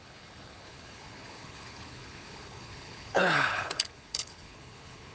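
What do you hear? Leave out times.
Gloved hands working a spotted gar in a dip net: scattered clicks and rattles of the net's frame and mesh over a low steady rumble that slowly grows louder.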